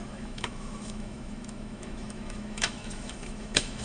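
A paper score-sheet pad handled and leafed through by hand: soft paper rustling with a few short, sharp clicks and taps scattered through it. A faint steady hum lies underneath.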